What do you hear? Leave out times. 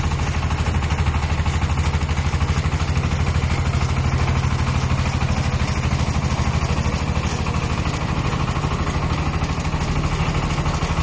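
Engine of a three-wheeled vertical feed-mixer wagon running at a steady, even speed.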